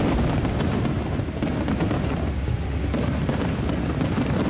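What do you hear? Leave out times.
Aerial fireworks going off in a continuous barrage of booms and crackles.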